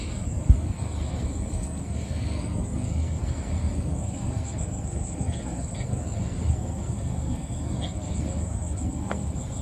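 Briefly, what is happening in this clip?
A steady, high-pitched insect chorus trills without a break, with scattered short bird chirps.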